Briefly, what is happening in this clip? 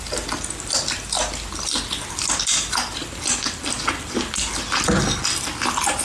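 Close-up eating sounds: irregular wet chewing and slurping with many small clicks and snaps, scattered with no steady rhythm.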